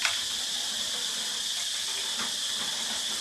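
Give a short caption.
Steady high-pitched drone of insects, with a few scattered sharp knocks.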